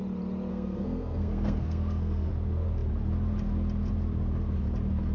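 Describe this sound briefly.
Side-by-side UTV engine running at a steady, slightly varying throttle.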